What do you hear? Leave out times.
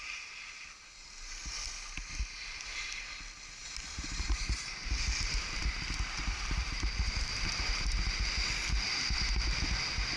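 Skis hissing and scraping over snow.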